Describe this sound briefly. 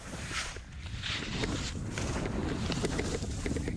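Wind buffeting a helmet-mounted GoPro microphone as a skier descends at speed, a steady low rumble, with skis scraping over the snow in a few louder surges through the turns.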